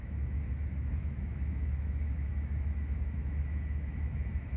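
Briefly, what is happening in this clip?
Steady running noise of a Tokaido Shinkansen train heard from inside a passenger car: a deep, even rumble with a faint steady high-pitched whine through it.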